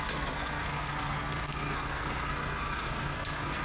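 A truck engine idling close by, a steady low hum, with a few light clicks from cans and rubbish being handled in a plastic bin.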